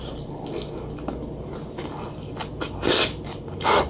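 A person chewing and biting food close to the microphone, with two louder, brief sounds about three and four seconds in.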